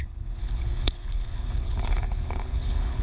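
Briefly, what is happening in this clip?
BMW X4 M40i's turbocharged straight-six heard at the tailpipe while driving, its exhaust note rising through the gears and dropping at each upshift.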